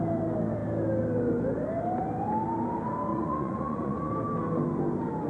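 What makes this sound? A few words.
siren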